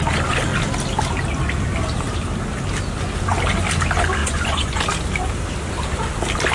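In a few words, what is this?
water splashing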